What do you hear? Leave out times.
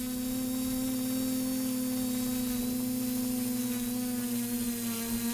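The TBS Discovery quadcopter's brushless motors and propellers buzz steadily, heard from its onboard camera.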